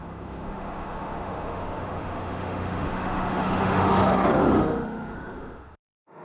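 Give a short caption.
Ford Mustang Dark Horse's 5.0-litre V8 exhaust, the engine pulling up through the revs in several runs, each climbing in pitch.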